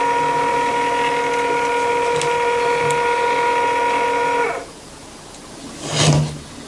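Handheld label maker printing a tape label: its feed motor gives a steady, quiet whine that cuts off suddenly a little under four and a half seconds in. A short handling noise and a few faint clicks follow near the end.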